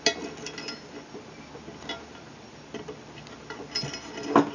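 Light metallic clicks and clinks of stainless wire rope and a loosened wire rope clamp being handled as the wire is slid through the clamp around a thimble. Scattered ticks, with a small cluster at the start and another about four seconds in.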